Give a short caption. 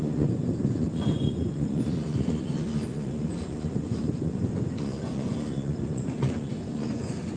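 LHB passenger coach rolling along the track, heard from its open doorway.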